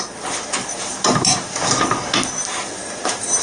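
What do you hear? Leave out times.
Steel tools and lathe fittings being handled, clinking and clattering in short bursts.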